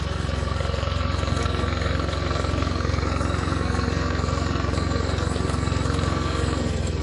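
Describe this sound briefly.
Yanmar YDG600VST-5E soundproofed diesel generator running steadily, driven by its single-cylinder Yanmar L100V air-cooled diesel engine.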